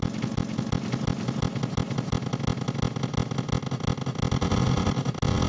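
Harsh, distorted din of many stacked copies of the same clip's audio layered over one another, a buzzing, crackling mass with rapid irregular pulses. About three quarters of the way through it thickens into a steadier, louder drone.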